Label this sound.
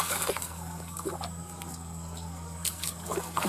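water splashing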